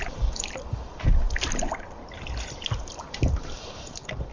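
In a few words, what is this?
rowing oars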